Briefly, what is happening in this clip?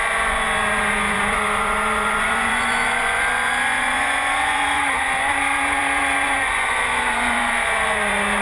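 Honda CBR1000RR's inline-four engine running hard through a full Akrapovic exhaust. The revs climb and fall again and again.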